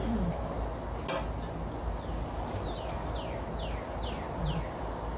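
A single sharp click about a second in, then a bird calling a quick run of five short, falling notes.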